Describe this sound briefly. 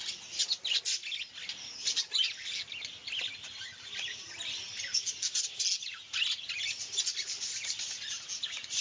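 A flock of caged budgerigars chattering and chirping without a break, a dense mix of short warbles and chirps.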